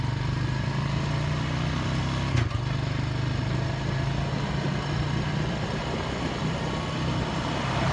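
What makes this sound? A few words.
tractor engine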